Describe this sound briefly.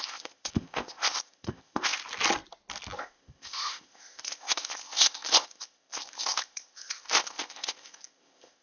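Upper Deck hockey card packs being torn open by hand.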